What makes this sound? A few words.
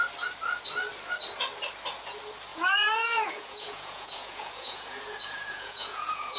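cat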